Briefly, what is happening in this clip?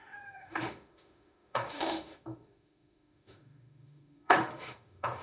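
A knife blade scrapes and knocks on a wooden cutting board as chopped crab stick pieces are gathered and scooped up. There are several sharp taps and short scrapes.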